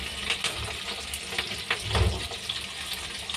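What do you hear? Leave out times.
Sliced onions dropped into hot oil in a steel kadhai, shallow-frying.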